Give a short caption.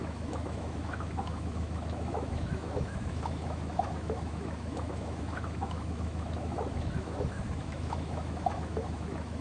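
A motorboat under way: an outboard motor runs with a steady low hum, while water splashes and laps against the hull in many small irregular bursts.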